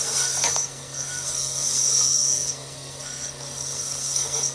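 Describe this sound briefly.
Table saw running with a steady motor hum.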